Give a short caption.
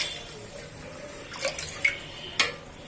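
Water poured from a plastic bowl into an aluminium pressure cooker onto chopped vegetables and lentils, heard as a few short splashes.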